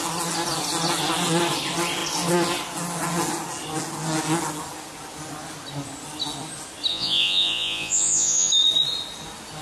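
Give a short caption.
A flying insect buzzing.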